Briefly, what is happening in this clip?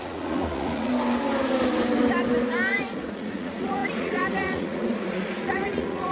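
Midget race car engines running at racing speed on a paved oval, cars coming through the turn.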